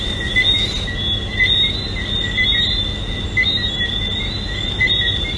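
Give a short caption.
A dense chorus of small frogs calling, many short high chirps overlapping without pause in two pitches, one high and one higher.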